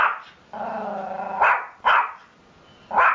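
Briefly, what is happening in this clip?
Yorkshire terrier barking over and over in quick runs of short, sharp barks, with a few longer growly sounds between the runs.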